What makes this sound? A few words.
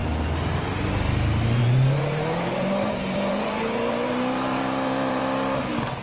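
car exhaust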